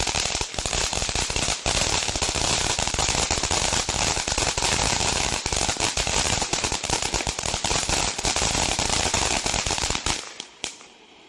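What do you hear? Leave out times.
Piromax PXF214 fireworks fountain battery burning.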